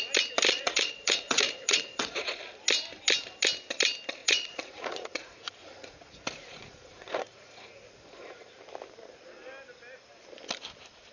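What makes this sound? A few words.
paintball marker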